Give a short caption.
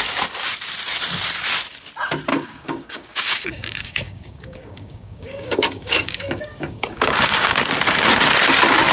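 Knocks and scrapes of a rusty square steel charcoal brazier and its grate being handled while it is loaded with charcoal.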